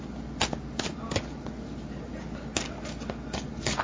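A few faint, sharp clicks and snaps, spread irregularly, of tarot cards being handled and laid down.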